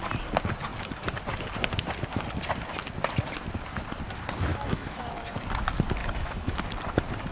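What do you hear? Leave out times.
Horses cantering on a sand arena, their hoofbeats soft and uneven.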